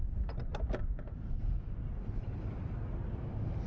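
Wind buffeting the microphone: a steady low rumble, with several sharp clicks in the first second or so.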